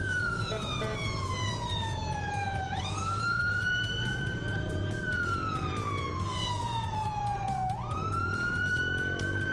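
A vehicle siren wailing in a slow cycle: the pitch jumps up, holds briefly, then slides slowly down, twice over, over a steady low rumble.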